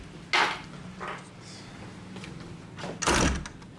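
A door being shut. There is a sharp knock about half a second in, a lighter one a moment later, and a heavier thud near the end, over a steady low hum.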